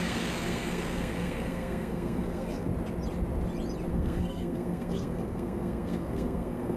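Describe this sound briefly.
NJ Transit Comet passenger coaches rolling slowly past along a curved track, a steady low hum of the train running under everything.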